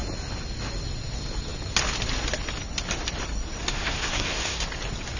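Outdoor rural ambience: a steady high insect drone, with scattered crackles and rustles from about two seconds in.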